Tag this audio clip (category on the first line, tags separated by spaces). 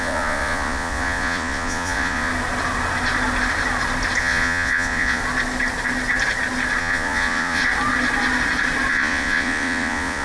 Soundscapes > Nature
alice-holt-forest weather-data natural-soundscape artistic-intervention modified-soundscape Dendrophone data-to-sound soundscape raspberry-pi sound-installation nature field-recording phenological-recording